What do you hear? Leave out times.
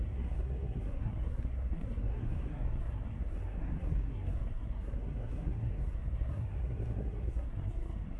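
Steady low drone of a heavy truck's diesel engine and tyre rumble heard inside the cab while cruising at motorway speed.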